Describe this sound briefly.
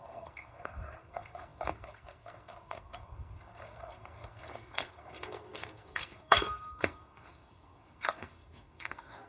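Wire whisk scraping and tapping in a stainless-steel bowl as batter is mixed, with a few sharp knocks of utensils against metal.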